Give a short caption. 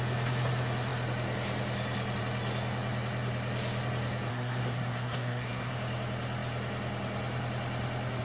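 A vehicle engine idling steadily with a low, even hum.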